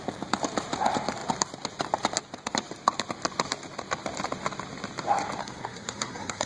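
Hoofbeats of a small racking horse moving at its quick, even four-beat racking gait on packed dirt: a rapid, steady patter of hoof strikes, about five or six a second, growing a little fainter near the end as the horse moves away.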